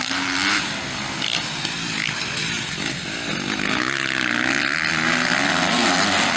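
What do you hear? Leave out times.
450cc motocross bikes revving hard as they corner and accelerate past close by, the engine note rising and falling with throttle and gear changes.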